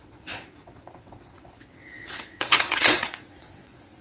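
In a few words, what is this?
pencil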